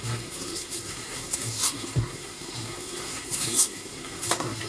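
Wooden spoon stirring a crumbly flour dough in a glass bowl: faint, irregular scraping and light tapping against the glass.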